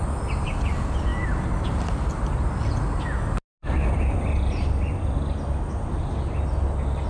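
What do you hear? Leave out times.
Outdoor ambience: a steady rushing noise, heaviest at the low end, with short bird calls now and then.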